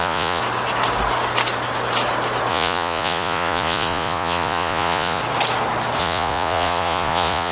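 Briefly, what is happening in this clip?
Footsteps crunching on a gravel path, a steady scuffing with many small irregular clicks, over a steady low hum.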